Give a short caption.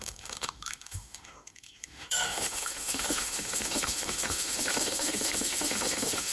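Wire whisk beating an egg with salt and seasoning powder in a stainless steel bowl.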